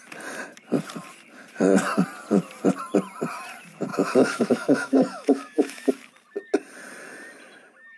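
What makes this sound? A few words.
wheezing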